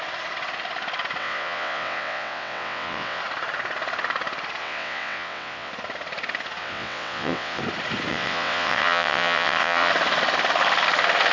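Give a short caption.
Sikorsky UH-60 Black Hawk helicopter flying low.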